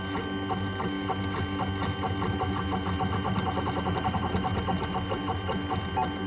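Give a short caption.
Small Tina 2 desktop 3D printer printing PLA: its stepper motors hum and whine, with rapid ticking as the print head and bed make short moves.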